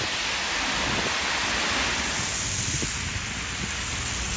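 Steady rush of tyres on wet, slushy pavement from heavy expressway traffic, with wind buffeting the microphone.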